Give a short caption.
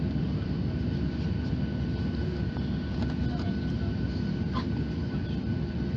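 Airliner cabin noise while taxiing: the engines and cabin air run with a steady low hum and rumble.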